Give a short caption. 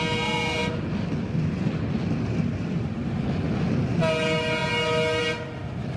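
Diesel-hauled express train approaching at speed, its engine and wheels giving a steady heavy rumble, with the locomotive's multi-tone horn sounded several times.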